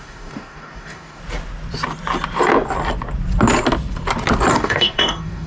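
Pieces of metal stock knocking and clinking together as they are rummaged through and moved about. There are several sharp knocks, some with a brief metallic ring, starting about two seconds in, and the loudest comes at the very end.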